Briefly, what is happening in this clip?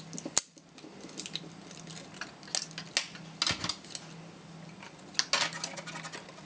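Pliers gripping and tearing spot-welded nickel strips off cylindrical 18650 lithium-ion cells: irregular sharp metallic clinks, snaps and scrapes, with the cells knocking against each other and the table.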